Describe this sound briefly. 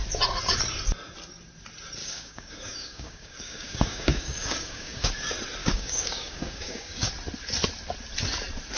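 Hiking footsteps on a forest trail: boots crunching on leaf litter, twigs and loose stones in an irregular walking rhythm.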